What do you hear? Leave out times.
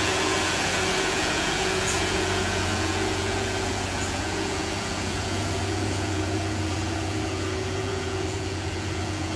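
Heavy diesel truck engines labouring slowly up a steep climb, a steady low engine sound.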